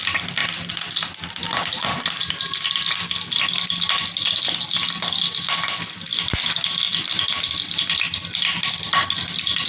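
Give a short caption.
Chopped garlic frying in oil in a nonstick wok: a steady sizzle with scattered clicks and scrapes of a spatula stirring.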